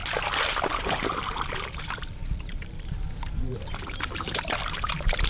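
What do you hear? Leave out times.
Shallow muddy water splashing and trickling as hands grope through it.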